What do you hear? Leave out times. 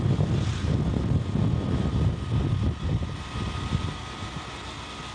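Wind buffeting the microphone of a phone held on a moving motorcycle.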